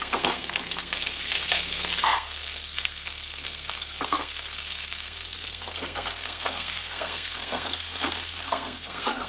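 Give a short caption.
Snow peas sizzling in hot oil in a wok, starting with a burst as they hit the pan, with the clicks and scrapes of a spatula stirring them against the wok.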